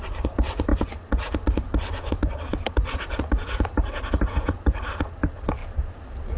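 Stylus tapping and scratching on a tablet screen as words are handwritten: an irregular run of sharp clicks, about four or five a second, over a faint scratching, stopping about a second before the end.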